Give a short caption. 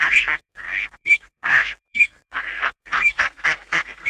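A flock of Eurasian teal calling: many short calls in quick succession, overlapping into dense choruses several times.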